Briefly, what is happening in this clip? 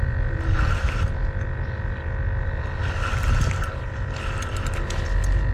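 A spinning reel being cranked in short whirring spurts as a small trout is reeled in on a light rod, over a steady low rumble.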